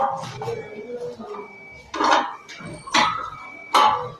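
A few sharp knocks and scrapes of a metal satellite dish being turned by hand on its pole mount, the loudest knock near the end.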